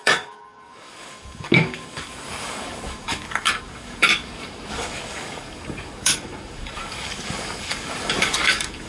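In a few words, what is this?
hand tool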